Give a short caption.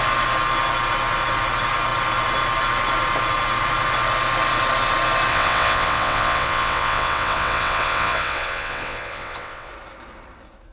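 South Bend lathe running under power, the spinning four-jaw chuck and gearing giving a steady mechanical whine with a low hum beneath.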